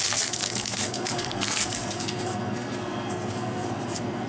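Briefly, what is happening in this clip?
Foil Magic.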